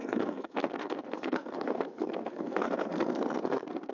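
Wind buffeting the microphone on a ship's open deck: a loud, gusty rushing that comes and goes in rapid irregular pulses.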